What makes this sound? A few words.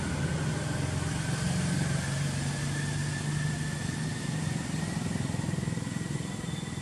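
vehicle engine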